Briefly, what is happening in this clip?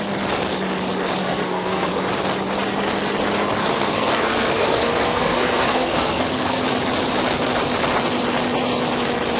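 A motorcycle engine at racing speed, heard from the bike itself, under a heavy rush of wind.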